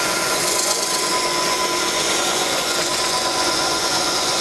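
Concrete floor grinder running steadily on a concrete slab: a constant machine whir with a hiss over it and a few faint steady tones.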